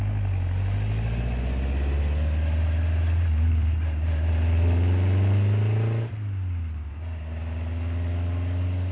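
Lotus Seven's engine pulling hard, its pitch rising for about six seconds. The revs drop sharply about six seconds in, then climb again.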